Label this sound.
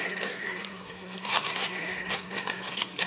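aluminium foil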